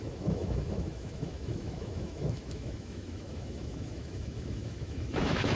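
Thunderstorm with rain falling and a low rumble of thunder, then a sudden loud thunderclap near the end.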